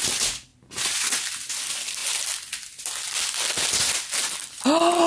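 Small clear plastic zip bags of diamond-painting drills crinkling and rustling as they are picked up and sorted by hand, with a brief drop-out about half a second in.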